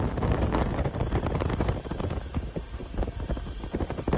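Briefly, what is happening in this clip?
Wind buffeting the microphone over the rumble and irregular clatter of a moving passenger train's wheels on the rails, heard at an open coach door.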